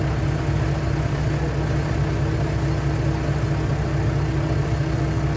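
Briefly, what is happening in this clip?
Diesel railcar KiHa 3710 standing at a platform with its engine idling: a steady low rumble with a constant hum, unchanging throughout.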